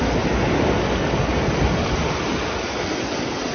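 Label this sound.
ocean waves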